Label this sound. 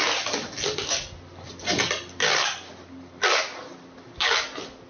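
packing tape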